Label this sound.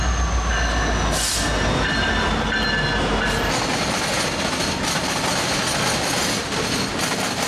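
freight train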